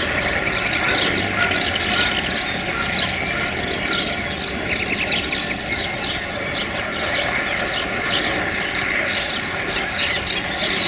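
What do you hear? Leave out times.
Birds chirping and singing continuously, with a faint steady drone underneath.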